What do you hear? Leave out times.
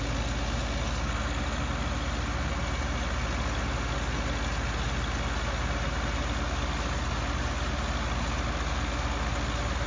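Belarus 510 tractor's 62 hp four-cylinder diesel engine running steadily under load while it drives a PTO straw chopper, mixed with the chopper's steady machinery noise. The engine note is a constant deep drone with no revving.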